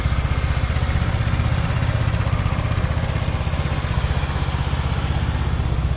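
Motolux MTX 125 scooter's 125 cc engine running steadily at low revs, then switched off right at the end.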